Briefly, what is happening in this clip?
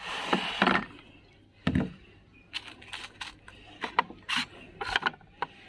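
Handling noise: irregular clicks and knocks with a few scraping rubs, as plates and bowls are moved about on a wooden table.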